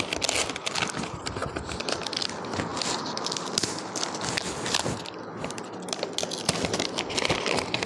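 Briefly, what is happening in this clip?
Wrapping paper being torn and crumpled off a gift box by hand: continuous crackling and rustling.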